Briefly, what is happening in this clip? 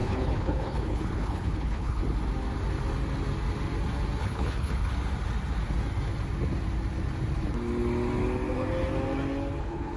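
Lamborghini Aventador's V12 engine heard from inside the cabin at highway speed, over steady road and wind rumble. It rises in pitch several times as the car accelerates.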